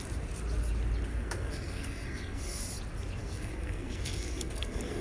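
Outdoor ambience: a low rumble on the microphone about a second in, scattered light ticks, and a brief high chirp, then a short hiss, between two and three seconds in.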